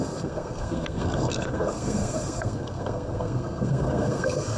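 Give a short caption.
Scuba diver breathing through a regulator underwater.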